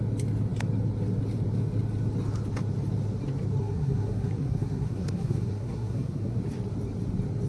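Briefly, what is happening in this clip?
Inside an airliner cabin while taxiing: the jet engines run at low taxi power under a steady low rumble and hum, with a few faint clicks.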